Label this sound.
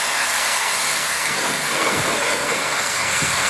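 pressure washer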